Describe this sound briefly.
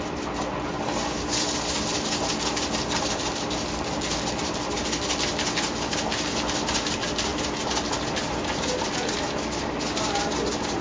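A plastic seasoning shaker shaken rapidly over a pan of vegetables.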